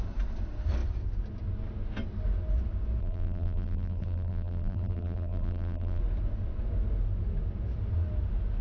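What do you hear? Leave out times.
Diesel engine and hydraulics of a Tigercat log loader heard from inside its cab: a steady low rumble whose pitch shifts as the boom and grapple are worked. Scattered short knocks and clicks sound over it.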